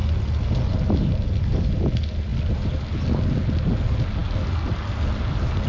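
Steady wind noise buffeting the microphone of a camera carried on a moving bicycle, a loud low rumble.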